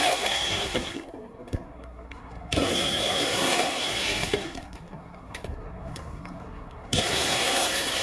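Milwaukee M18 FUEL brushless compact band saw (2829) running and cutting through half-inch steel EMT conduit, started slow. The cutting noise swells and eases three times, with a steady motor hum in the quieter stretches.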